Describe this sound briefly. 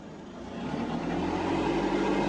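Dennis Dart SLF bus's diesel engine with a blown exhaust, heard loud from inside the bus.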